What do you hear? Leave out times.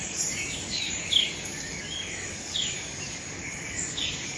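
Rainforest chorus: many birds calling at once, short sharp calls that sweep downward, one after another without pause, over a steady background hiss and a thin, steady high-pitched drone.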